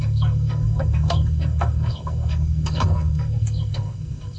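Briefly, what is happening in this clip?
Irregular small clicks and taps of a hand tool and wire at the screw terminals of a DC-DC charger as a wire is worked in and tightened, over a steady low hum.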